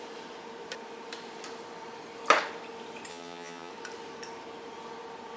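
Canned pineapple rings being taken from their juice and laid into melted butter and brown sugar in a cast iron skillet: small drips and ticks, and one brief louder sound about two seconds in, over a steady faint hum.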